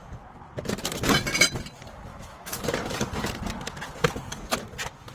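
Goods being handled and set down: scattered knocks, rustling of packaging and light clinks of ceramic dishware, with a busier run of clinking about a second in.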